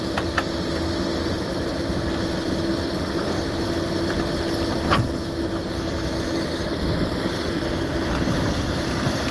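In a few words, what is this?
excavator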